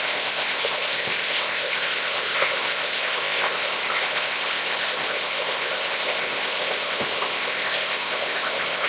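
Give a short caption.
Hot oil in a frying pan hissing faintly with a few small pops.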